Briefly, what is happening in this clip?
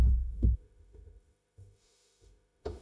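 A transmission drive axle with its gears pushed by hand into an ATV engine case.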